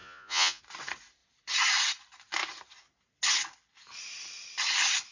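A small folding knife's S35VN steel blade slicing through a hand-held sheet of printer paper in several short strokes with brief pauses between them: a sharpness test of the edge.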